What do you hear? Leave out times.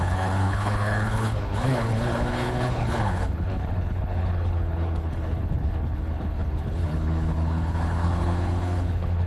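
Suzuki AX100's single-cylinder two-stroke engine running under way, with its buzzy two-stroke exhaust note.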